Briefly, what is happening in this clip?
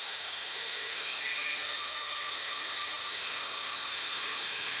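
Small table saw running and cutting wood.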